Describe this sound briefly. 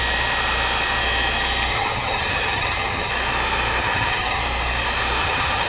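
Heat gun blowing hot air steadily with a low hum, warming one corner of a cracked iPad screen to soften the adhesive under the glass.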